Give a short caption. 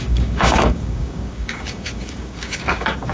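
Paper and vellum being handled and pressed flat on a journal page by hand: soft rustles with scattered light taps and clicks.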